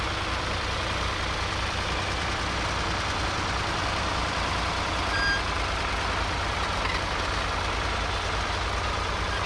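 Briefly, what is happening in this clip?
1974 Ford 3000's 2.9-litre three-cylinder diesel engine running steadily under load while pulling a two-furrow mounted plough through the soil.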